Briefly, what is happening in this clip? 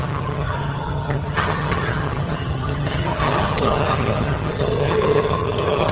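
Badminton rally in a large, echoing sports hall: sharp racket-on-shuttlecock hits and footfalls at irregular intervals, with a few brief shoe squeaks on the wooden floor. Voices talk in the background.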